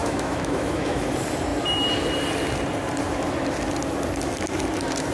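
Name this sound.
ambient noise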